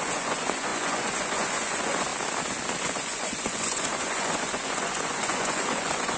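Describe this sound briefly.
Rain falling steadily on a muddy dirt road and foliage, an even, unbroken hiss.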